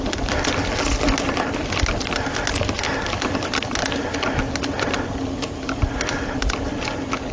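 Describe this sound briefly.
Bicycle rolling over a rough dirt and gravel trail: tyres crunching and the frame and chain rattling with many irregular knocks over the bumps, over a steady hum and some wind rumble.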